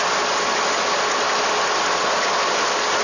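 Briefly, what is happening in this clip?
Four-row rice combine harvester running steadily at close range while cutting lodged rice: its engine and threshing and cutting gear make a constant mechanical noise with a steady pitched hum.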